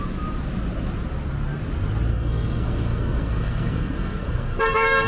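A car horn gives one short honk about five seconds in, over a steady low rumble of street traffic. The traffic noise swells near the end.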